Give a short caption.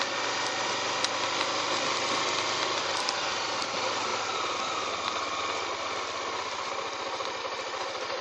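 A vehicle engine running.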